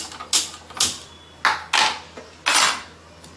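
Gas stove being lit: about eight sharp clicks of the igniter, roughly two a second, each with a short hiss.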